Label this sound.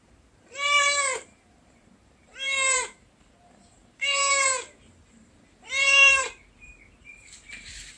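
cat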